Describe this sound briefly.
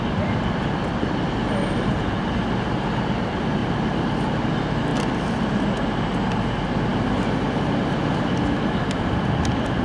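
Class 66 diesel locomotive's two-stroke V12 engine running steadily as it hauls a train slowly past over the tracks, with a few sharp clicks along the way.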